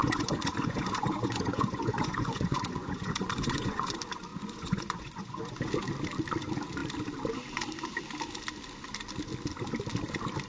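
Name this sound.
lobster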